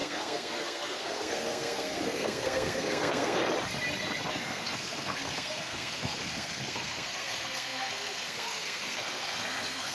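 Steady rushing noise on board a Dumbo the Flying Elephant ride car as it turns and rises: wind and ride machinery. The noise swells louder for about a second around three seconds in.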